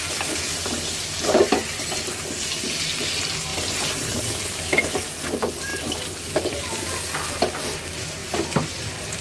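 Chicken feet and potato pieces sizzling in oil in an aluminium pot while a spatula stirs them. The spatula scrapes and knocks against the pot now and then over the steady sizzle.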